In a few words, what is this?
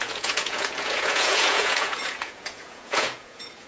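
plastic bag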